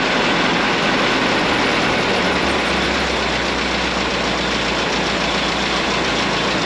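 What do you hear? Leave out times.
1927 White dump truck's old flathead engine being started after sitting for years: several starting attempts that run briefly and die away.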